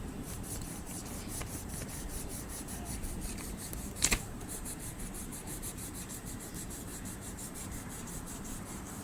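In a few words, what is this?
oil pastel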